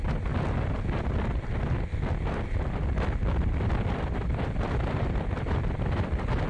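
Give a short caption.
Steady wind buffeting on the microphone and road noise from a motorcycle riding at speed on a highway.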